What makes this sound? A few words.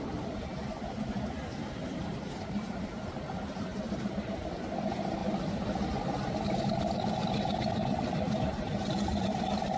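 boat engine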